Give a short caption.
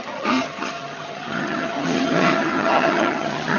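Small dirt bike engine revving hard.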